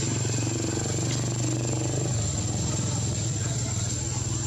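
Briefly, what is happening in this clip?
Motor vehicle engines running.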